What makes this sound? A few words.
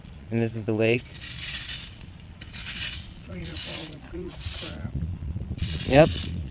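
rake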